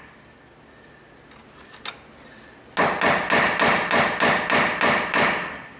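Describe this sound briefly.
Hammer driving a steel chisel against the lower ball joint's cap on a Chevy 1500 lower control arm, trying to pop the cap out.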